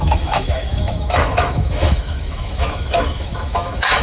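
A brass tiffin carrier being handled: a string of sharp, irregularly spaced clicks and light knocks from its stacked containers and clamp handle.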